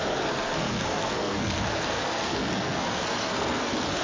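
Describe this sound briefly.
Ground fireworks burning at close range: a continuous dense hiss and crackle, loud enough to overload the recording.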